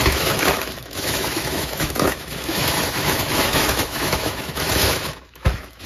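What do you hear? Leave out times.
Plastic packaging crinkling and rustling as cellophane-wrapped kits and foil bubble mailers are pulled out of a plastic poly mailer bag and stacked.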